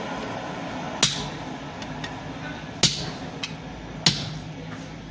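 Hammer blows on a hand-held chisel set on a red-hot iron bar on the anvil: three sharp metallic strikes a second or two apart, over a steady background hum.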